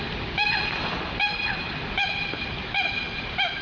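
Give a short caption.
Waterfowl on a lake honking.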